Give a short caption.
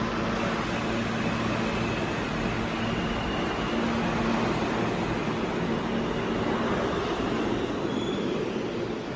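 R160 subway train pulling out of the station and picking up speed, its wheels and motors running loud and steady on the rails.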